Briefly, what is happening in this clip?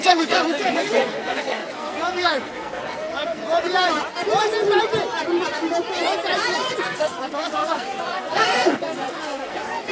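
Crowd chatter: many people talking over one another at once, no one voice clear.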